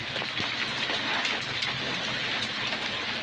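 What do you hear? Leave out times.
Heavy rain pouring down steadily, a constant hiss scattered with many sharp ticks of drops striking close by.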